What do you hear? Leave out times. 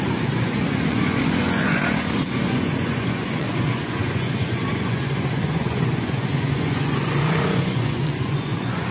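Motorcycle engines idling amid steady road-traffic noise, with a few short horn toots.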